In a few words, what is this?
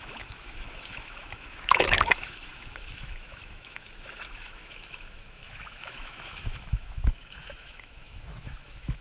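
water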